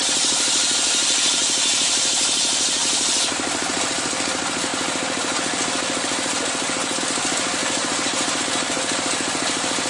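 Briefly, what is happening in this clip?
Single-cylinder diesel engine running steadily with a fast, even beat as it drives a circular sawmill blade.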